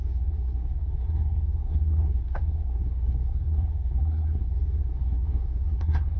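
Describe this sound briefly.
Steady low rumble of the Freightliner Cascadia sleeper truck idling, heard from inside the cab.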